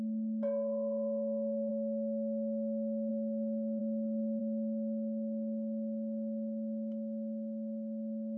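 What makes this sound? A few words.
singing bowl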